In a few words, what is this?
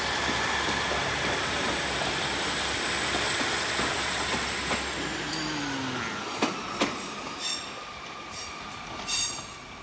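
diesel train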